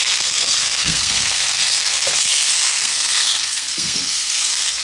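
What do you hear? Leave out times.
Hapuka steaks sizzling steadily in hot butter and oil in a cast-iron skillet. The sizzle starts as the fish goes into the pan.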